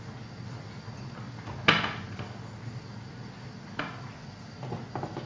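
Kitchenware handled on a hard tabletop: one sharp knock about one and a half seconds in, a fainter click a couple of seconds later, and a few light taps near the end.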